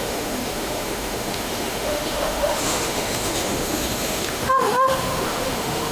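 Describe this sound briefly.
An animal calling: clusters of short, pitched, wavering calls over a steady low background.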